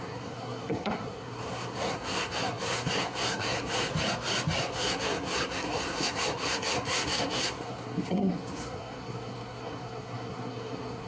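Sanding block rubbed quickly back and forth on the fingerboard of a 1947 Martin guitar neck, about four strokes a second for some six seconds. A knock comes shortly before the sanding and a louder knock just after it stops.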